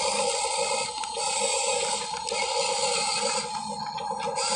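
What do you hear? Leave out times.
Huina 1573 RC dump truck's small electric motors and gears whirring in stop-start runs as the tipper bed lowers and the truck drives off.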